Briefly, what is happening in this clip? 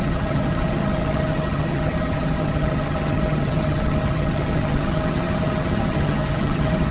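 Helicopter in flight heard from inside the cabin: a steady, unchanging drone of rotor and engine with several constant whining tones over it.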